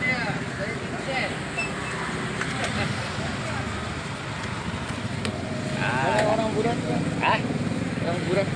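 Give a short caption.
Busy market ambience.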